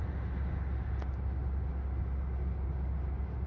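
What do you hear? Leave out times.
Steady road noise inside a car cruising on a motorway: a constant low rumble of tyres and engine with a wash of noise over it.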